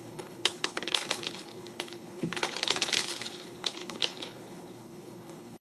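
Dry cereal pieces, sugary marshmallow cereal, tossed from a plastic container and scattering onto a wooden floor: a quick run of small clicks and rattles over a few seconds that stops suddenly near the end.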